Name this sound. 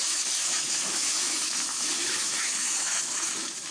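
fire hose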